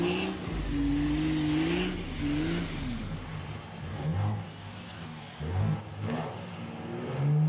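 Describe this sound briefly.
Cummins inline-six turbodiesel in a Dodge Ram pickup held at high revs through a smoky burnout, the engine note wavering up and down.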